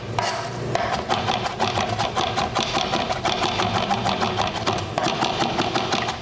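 Chef's knife chopping steamed leafy greens on a cutting board in a fast, even run of knocks, several strokes a second.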